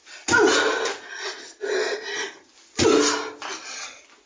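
A woman kicking a wall barefoot: two dull thumps about two and a half seconds apart, each with a sharp, forceful cry from her that drops in pitch and fades.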